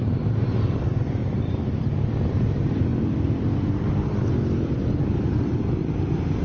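Small motorcycle and scooter engines running as several bikes ride past close by, over a steady traffic rumble. The engine hum is strongest around the middle.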